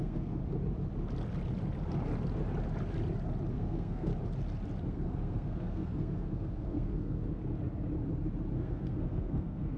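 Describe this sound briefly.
Boat engine running steadily, a constant low hum, with water noise and wind on the microphone.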